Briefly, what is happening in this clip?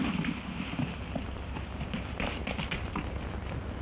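Gunshots.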